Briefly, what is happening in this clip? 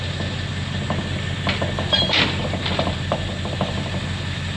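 Steel livestock chute panels rattling and knocking as a ram pushes along the alley.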